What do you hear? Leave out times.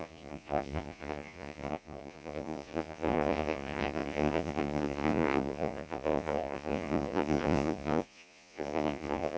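Cooked rice being crumbled and rubbed by hand on a woven plastic sack: a dense, loud crackling rustle.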